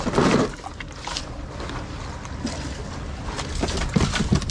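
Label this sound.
kayak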